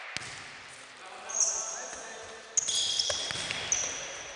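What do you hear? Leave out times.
Indoor futsal play: the ball is kicked and bounces on the hard sports-hall floor, shoes squeak sharply on the floor, and players call out, all echoing in the large hall.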